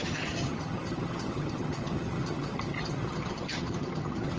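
Foil wrapper of a Maggi stock cube crinkling briefly as the cube is crumbled into a bowl, followed by a couple of faint ticks over a low steady hum.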